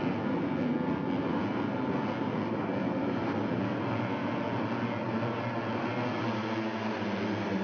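A pack of racing motorcycles running at full throttle together, their high-revving engines merging into one dense, loud drone, with single engines' notes standing out near the end.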